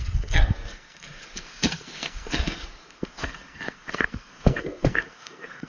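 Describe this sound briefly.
Footsteps on wet sand, a run of short, uneven scuffs and knocks at a walking pace.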